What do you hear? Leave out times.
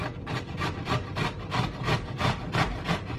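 Raw pumpkin being grated on a stainless-steel box grater.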